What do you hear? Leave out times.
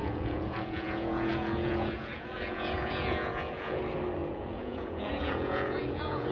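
Winged sprint car with a crate engine running hard on its qualifying laps. The engine note rises and falls over and over as it goes around the oval.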